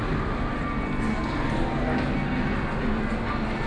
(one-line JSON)
{"title": "Nanjin Road, Shanghai - inside the department store", "date": "2013-11-25 16:18:00", "description": "The crowd, Walking inside the department store, Footsteps, Traffic Sound, Binaural recording, Zoom H6+ Soundman OKM II", "latitude": "31.24", "longitude": "121.48", "altitude": "9", "timezone": "Asia/Shanghai"}